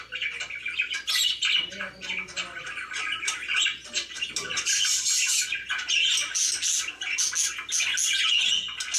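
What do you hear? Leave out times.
Several pet budgerigars chattering without a break: a dense run of short, high chirps and squawks.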